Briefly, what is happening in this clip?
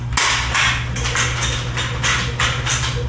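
Exhibition drill rifle being spun and caught: a long run of sharp smacks as hands slap onto the rifle, irregularly spaced and sometimes in quick clusters, over a steady low hum.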